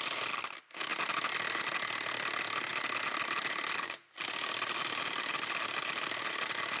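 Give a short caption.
Impact wrench hammering at the lug nuts of a Chevy C50 truck wheel.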